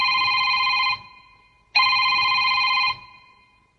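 Telephone ringing: two rings, each a little over a second long and about two seconds apart.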